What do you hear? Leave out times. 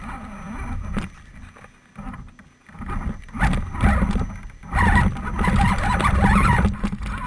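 RC rock crawler truck driving over rocks and dirt, picked up by a camera mounted on the truck: the motor and drivetrain run in bursts with short pauses, and the tyres and chassis crunch and knock against stones.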